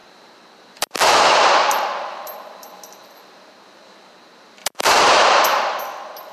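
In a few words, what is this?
handgun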